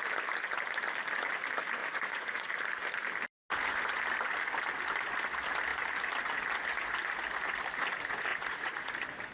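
Large crowd applauding, a dense even clatter of many hands clapping. The sound drops out briefly about three seconds in, then the clapping resumes and thins out near the end.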